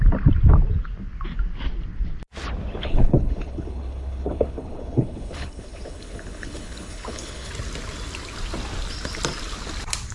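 A plastic sit-on-top kayak on a river: water sloshing and lapping against the hull, with scattered short knocks and splashes and a low rumble. It drops out briefly about two and a half seconds in.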